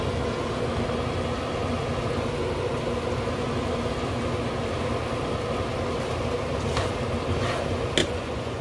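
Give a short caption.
Kitchen range hood fan running with a steady hum over tteokbokki simmering in a frying pan.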